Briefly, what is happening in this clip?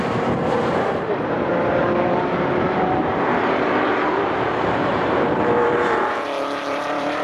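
Historic racing cars' engines running hard through a corner, several engine notes overlapping and rising and falling as the cars accelerate, shift and pass one after another.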